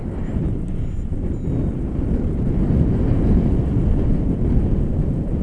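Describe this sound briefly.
Wind rushing over the camera microphone in gliding flight: a steady low rumble.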